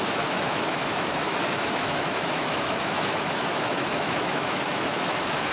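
Mountain stream rushing over rocks: a steady rush of running water that grows louder near the end.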